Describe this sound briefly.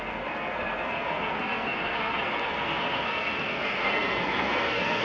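Four-engined Emirates Airbus A380 (Engine Alliance GP7200 turbofans) on final approach, passing close at low altitude.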